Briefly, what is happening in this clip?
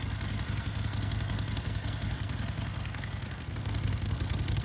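Harley-Davidson XL1200V Sportster Seventy-Two's 1200 cc air-cooled V-twin idling steadily, heard close to its chrome exhaust.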